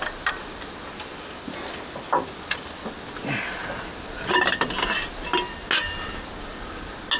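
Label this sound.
hand tools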